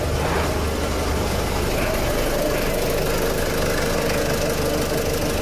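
Ford C-Max 1.6 TDCi four-cylinder diesel engine idling steadily, heard with the bonnet open.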